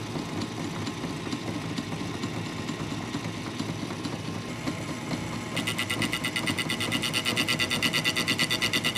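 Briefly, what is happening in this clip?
Small metal lathe running, its tool cutting the teeth off a steel go-kart clutch sprocket.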